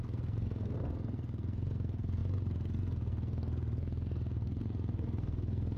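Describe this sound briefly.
Motorcycle engine running steadily while riding over a rough dirt road.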